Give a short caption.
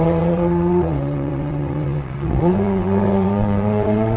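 Ferrari 488 Pista's twin-turbo V8, with a Fi exhaust and catless downpipes, heard from inside the cabin under acceleration.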